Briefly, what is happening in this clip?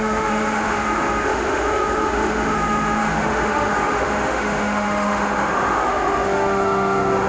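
Seibu 10000 series electric limited-express train running, heard from inside the car: a steady running rumble with several whining tones from the motors and gears that shift in pitch.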